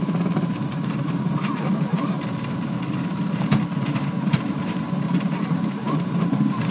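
Delta 3D printer's stepper motors buzzing and whining through very fast printing moves, the pitch gliding up and down as the effector changes direction, over a steady high tone and occasional sharp clicks.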